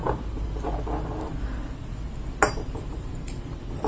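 Porcelain vases being handled and set down on a table: a few soft clicks and one sharper knock about two and a half seconds in.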